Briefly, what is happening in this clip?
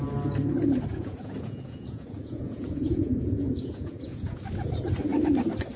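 A flock of domestic pigeons cooing continuously, many low overlapping coos, with a few brief flutters of wings now and then.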